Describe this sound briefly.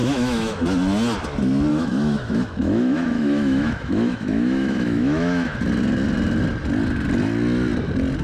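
KTM 250 EXC two-stroke dirt bike engine, heard from on board, revving up and down again and again under the rider's throttle on a slippery trail.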